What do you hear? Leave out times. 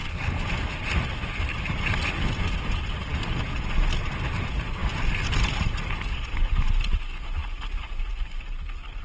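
Wind buffeting the camera microphone over the tyre rumble and chatter of a mountain bike rolling down a dusty dirt singletrack, with occasional sharp clicks and rattles from the bike.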